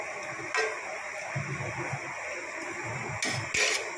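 Metal spatula scraping and knocking against a steel kadai while stirring chicken pieces in gravy, over a steady hiss. A sharp clink and scrape near the end is the loudest sound.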